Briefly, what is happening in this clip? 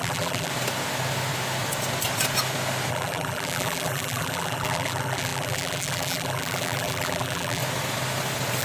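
Steady low hum under an even hiss, with a few faint clicks, like a fan or appliance running while pancakes cook.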